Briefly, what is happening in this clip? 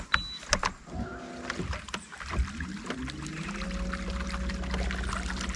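A boat's electric trolling motor run in two short bursts, each winding up in pitch and back down, with small clicks and knocks between.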